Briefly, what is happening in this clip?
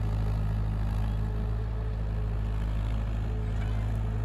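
Mahindra 575 tractor's four-cylinder diesel engine running steadily, a low even drone, as it drives a rotavator through the soil.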